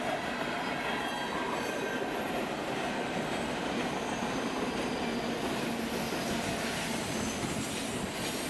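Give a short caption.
CP Rail grain train's covered hopper cars rolling through a curve, a steady rumble of wheels on rail.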